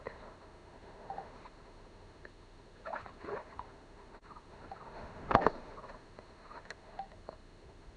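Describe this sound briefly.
Scattered light knocks and clatters in a jon boat.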